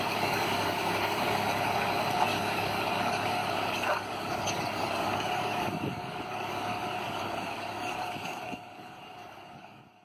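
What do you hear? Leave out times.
John Deere 5310 tractor's three-cylinder diesel engine running steadily under load, pulling a two-bottom reversible mould-board plough through hard soil.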